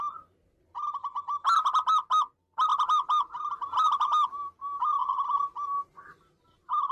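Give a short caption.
Zebra dove (perkutut) calling.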